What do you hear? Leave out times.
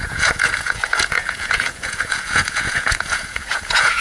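Handling noise of a small action camera being moved inside an enclosure.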